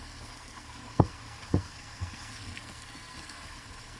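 Mountain bike jolting over wooden railway sleepers: two sharp knocks a little over a second in, about half a second apart, and a lighter one soon after, over a steady low rumble of tyres rolling on rough ground.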